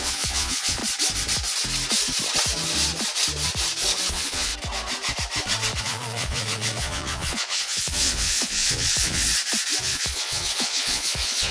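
Hand sanding of 3D-printed plastic hull parts with a round sanding pad: quick, even back-and-forth rubbing strokes, smoothing away print imperfections.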